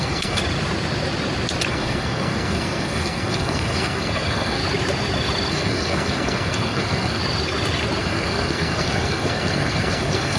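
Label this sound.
plant stems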